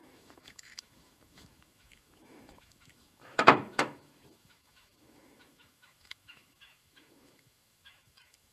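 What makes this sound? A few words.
fowl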